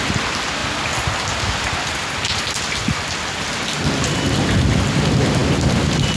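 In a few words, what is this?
rain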